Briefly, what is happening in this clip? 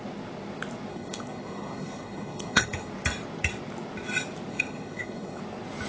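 Metal fork clinking and scraping on a ceramic plate, with chewing, as scattered light clicks.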